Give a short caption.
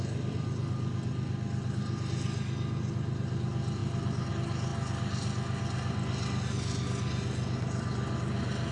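Crop duster's propeller engine passing close and low. It grows louder.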